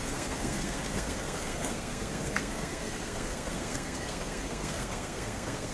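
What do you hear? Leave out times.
Steady rain falling on wet paving and metal slatted fence panels.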